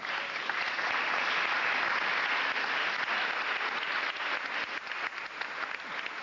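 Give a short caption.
Audience applauding.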